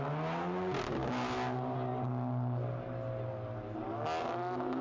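Audi sedan's engine accelerating hard away from a standstill, its pitch climbing through the gears, with upshifts about a second in and again near four seconds.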